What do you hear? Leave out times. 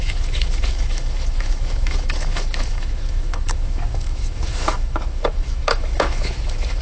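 Scattered light clicks and taps of gloved fingers and a small screwdriver handling a laptop's aluminium bottom case and its rubber foot strip, over a steady low hum.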